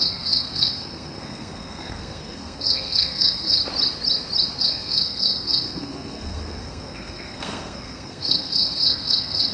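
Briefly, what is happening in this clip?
Ashy prinia singing.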